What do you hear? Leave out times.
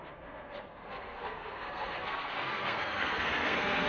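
Eurofighter Typhoon jet taking off on afterburner.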